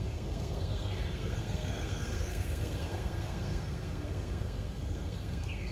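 Bird calls: a harsh, high call that falls in pitch, faint twice in the first couple of seconds, then loud twice about a second apart near the end, over a steady low rumble.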